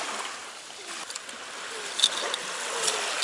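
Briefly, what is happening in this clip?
Small sea waves washing onto the shore.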